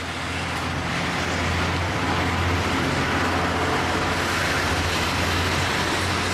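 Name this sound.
traffic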